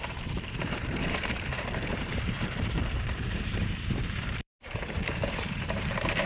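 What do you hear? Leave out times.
Mountain bike rolling down a loose, stony dirt trail: tyres crunching over gravel and the frame and parts rattling, with wind rumbling on the microphone.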